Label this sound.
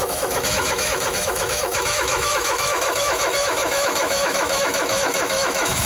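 mower engine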